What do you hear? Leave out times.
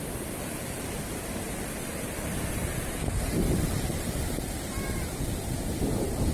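Surf breaking and washing up a sandy beach, a steady rushing noise, with wind buffeting the microphone.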